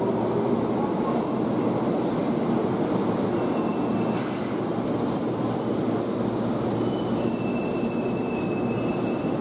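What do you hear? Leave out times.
Seibu 2000 series electric train running along the station platform.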